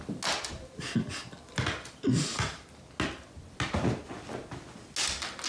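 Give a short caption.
Irregular taps, clicks and soft thumps of a cat's paws and claws scrambling on a hardwood floor during play.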